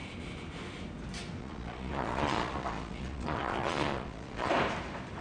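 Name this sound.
masking tape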